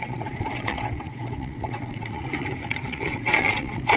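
Crinkling of a clear plastic bag as booklets are handled and slid out of it, louder near the end, with a few faint taps earlier. A steady low hum runs underneath.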